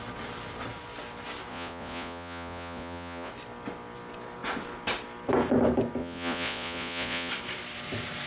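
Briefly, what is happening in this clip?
Cloth rag scrubbing a maple harpsichord board with a wash of hot water, TSP and bleach, in stretches of quick back-and-forth rubbing strokes.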